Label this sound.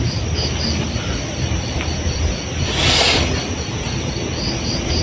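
cricket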